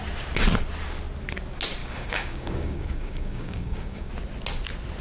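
A few small, sharp clicks and taps from a whiteboard marker being handled, spaced a second or so apart, over a faint low room hum.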